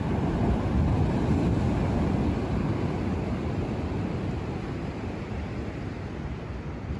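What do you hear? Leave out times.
Mediterranean surf breaking and washing onto a sandy beach.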